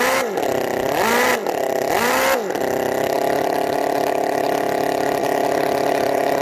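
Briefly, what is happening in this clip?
Enjomor 36cc four-cylinder four-stroke model engine running just after starting, freshly rebuilt with new connecting rod bushings.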